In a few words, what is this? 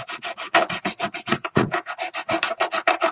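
file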